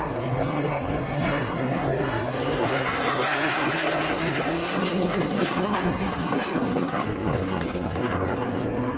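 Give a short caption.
Twin AL-31F turbofan jet engines of a Sukhoi Su-27 flanker overhead, loud and steady throughout.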